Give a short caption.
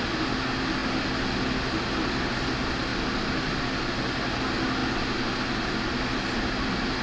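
Steady whooshing hum of a fan motor running, unchanging throughout, with a faint low hum under it.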